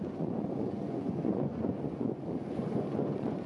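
Squirrel helicopter hovering with a telegraph pole slung beneath it on a long line: steady rotor and turbine noise, with wind buffeting the microphone.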